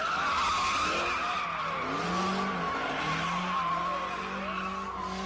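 Car tyres squealing in a long, continuous screech as cars spin donuts. Under the squeal, engines rev up and down.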